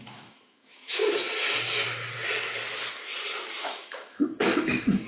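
A long, heavy breath out close to the microphone, lasting about three seconds. A few short clicks follow near the end.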